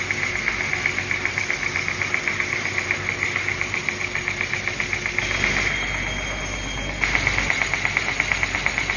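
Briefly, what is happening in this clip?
A carton folder gluer running: a steady mechanical din of belts and rollers with a fast, even pulse.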